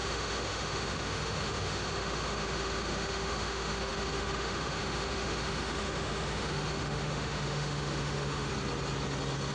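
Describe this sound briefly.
Bucket truck's engine running steadily at idle while the Terex Hi-Ranger aerial boom is raised and extended by its hydraulics.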